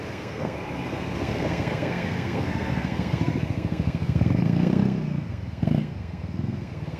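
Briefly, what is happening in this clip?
Yamaha XMAX300 scooter's single-cylinder four-stroke engine running through a PR2 aftermarket exhaust as it is ridden along the street.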